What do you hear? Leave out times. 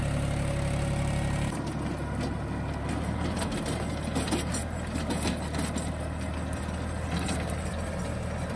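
DongFeng 244 G2 mini tractor's diesel engine running steadily while it drives a rotary tiller through ploughed ground at slow speed.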